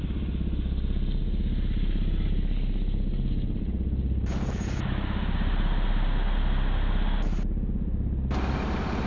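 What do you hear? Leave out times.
Jeep Cherokee XJ driving, heard from inside the cabin: a steady low engine and road rumble.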